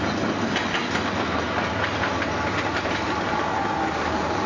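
Norfolk Southern diesel freight locomotives passing close by at a road crossing: the engines running with a steady low rumble while the wheels click irregularly over the rails.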